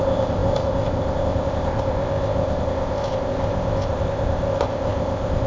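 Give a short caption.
A steady hum with a low rumble behind it.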